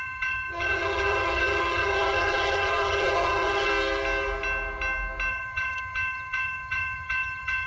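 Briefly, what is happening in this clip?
BNSF diesel freight locomotive passing close with a heavy low rumble.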